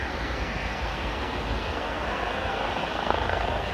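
Jet airliner's engines running at takeoff power on the takeoff roll, heard from afar as a steady noise, mixed with the hiss of heavy rain.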